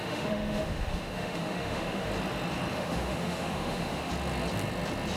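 Laser cutter running while it cuts a pattern in paper: a steady machine hum from its fans and air, with the head's drive motors shifting in note every half second or so as it traces the cut.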